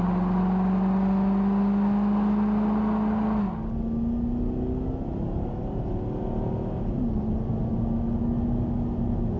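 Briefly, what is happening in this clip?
Supercharged 6.2 L LSA V8 of a 2015 Cadillac CTS-V Coupe accelerating up through the gears.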